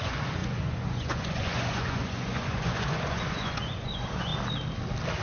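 Low steady drone of a boat engine running out on the lake, with a few short high chirping notes about three and a half seconds in.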